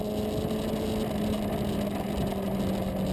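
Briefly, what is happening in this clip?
Sport motorcycle engine heard from on board the moving bike, holding steady revs with the rush of wind around it.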